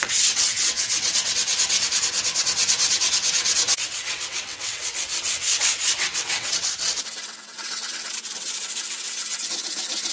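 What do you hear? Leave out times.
The old finish is hand-sanded off a wooden bench top with a sanding sponge: a dense scraping rub of back-and-forth strokes.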